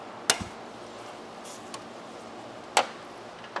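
Two sharp metallic clicks about two and a half seconds apart, with a couple of faint ticks between, from a ratchet with a swivel and locking extension being handled and fitted onto a motor-mount nut.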